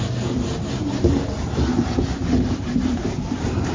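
Whiteboard eraser rubbing across a whiteboard in quick, repeated back-and-forth strokes, wiping off marker writing.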